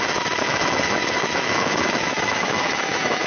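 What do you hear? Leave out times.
Helicopter turbine and rotor noise heard from on board.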